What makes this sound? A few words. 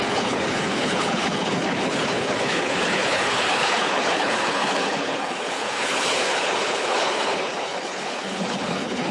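freight train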